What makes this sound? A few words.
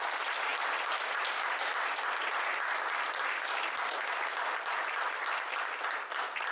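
applause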